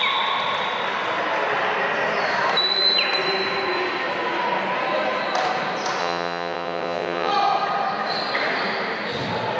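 Basketball being dribbled on a hardwood court in a large hall, with players' and bench voices calling out over the steady hall noise.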